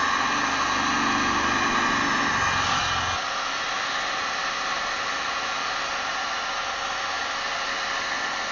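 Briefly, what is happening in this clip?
Heat gun blowing steadily, softening an old decal on the bike frame so it can be peeled.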